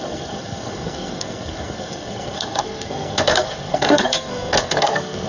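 Metal canning lids and screw bands clinking as they are picked out of hot water with a magnetic lid lifter and handled: a quick cluster of sharp clicks and clinks starting about two and a half seconds in and lasting a couple of seconds, over a low steady background noise.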